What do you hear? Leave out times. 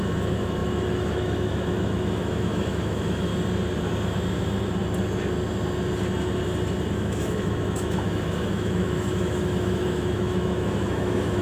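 Large ship's machinery running with a steady low drone and a constant humming tone.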